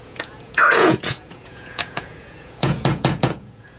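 Ketchup squeeze bottle squirting into a pan of gravy with a short sputter about a second in, then four quick, sharp knocks a little before three seconds in.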